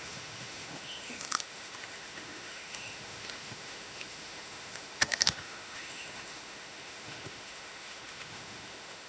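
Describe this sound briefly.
Light rain pattering on foliage as a soft, steady hiss, broken by a few sharp clicks.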